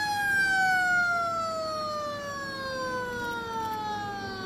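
A siren winding down: one wailing tone with its overtones, falling slowly and steadily in pitch.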